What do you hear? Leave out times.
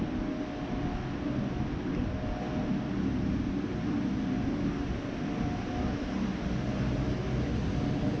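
Steady low rumble of outdoor city noise, loud enough that the walker calls it noisy, with a faint hum coming and going over it.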